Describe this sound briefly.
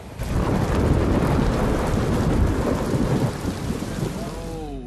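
Wind and surf.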